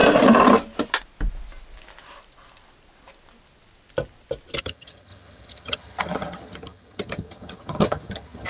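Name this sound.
immersion blender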